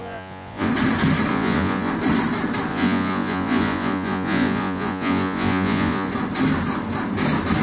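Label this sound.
car engine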